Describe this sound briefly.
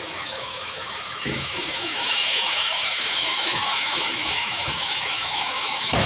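Hamburger steaks sizzling in a hot skillet.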